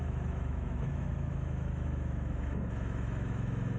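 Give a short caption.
BMW F900XR motorcycle's parallel-twin engine running under way, with wind noise on the microphone.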